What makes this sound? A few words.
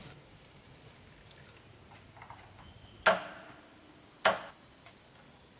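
water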